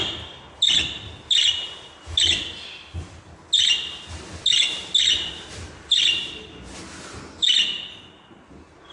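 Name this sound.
budgerigar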